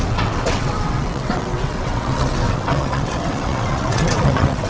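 Amusement-ride train rolling along its rail track: a steady rumble with a few light clicks.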